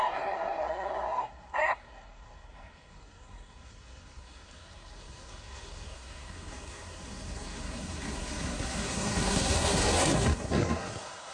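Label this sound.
train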